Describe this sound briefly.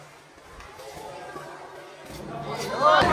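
Players' voices calling out during a pickup basketball game.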